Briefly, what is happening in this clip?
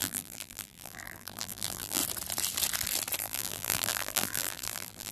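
Clear plastic shrink wrap being torn and peeled off a perfume box, crinkling and crackling unevenly with a few sharp clicks.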